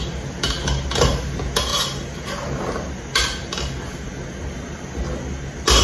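A spatula stirring egusi soup in a non-stick pot, knocking against the pot's side now and then. Near the end it strikes the pot in a quick run of louder knocks.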